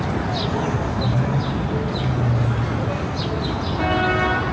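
Outdoor waterfront ambience: small birds chirping repeatedly over a steady low rumble that swells for a couple of seconds, with a brief steady pitched tone near the end.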